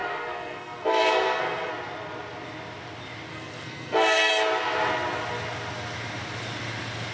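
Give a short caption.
A CSX diesel freight locomotive's multi-note air horn sounds about nine blasts, short and long, in repeated grade-crossing sequences. Under the horn, the rumble of the lead locomotives and the rolling train grows louder as it approaches and begins to pass.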